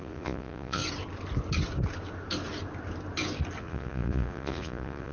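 Metal spatula scraping and clinking against a wok while stirring chunks of pork in a thick tomato sauce, with irregular sharp clinks every half second or so.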